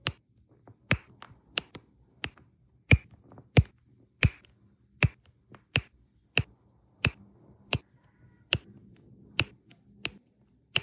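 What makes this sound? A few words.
diamond painting pen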